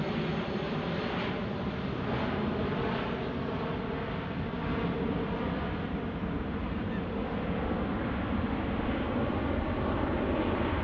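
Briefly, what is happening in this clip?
Airbus A340-300's four CFM56-5 turbofan engines running, loud and steady.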